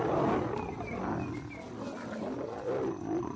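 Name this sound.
lion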